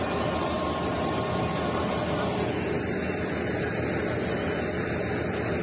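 Tractor-driven crop thresher running steadily, a loud, even mechanical noise of the threshing drum and the tractor engine driving it, while mustard crop is threshed.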